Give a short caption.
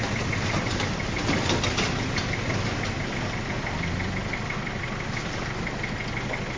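An engine idling steadily.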